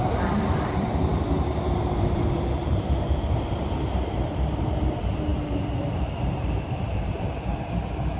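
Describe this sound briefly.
Inside a Kawasaki & CRRC Sifang CT251 metro train: a steady low rumble of wheels on rail, with an electric whine that falls slowly in pitch as the train slows into a station.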